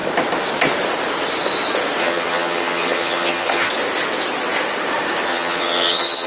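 Four-week-old golden retriever puppies squeaking faintly, short high squeaks with a longer one near the end, while they crowd in to nurse. A few sharp clicks are heard along the way.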